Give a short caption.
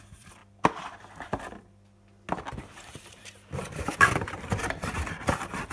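Plastic packaging being handled: a few sharp clicks.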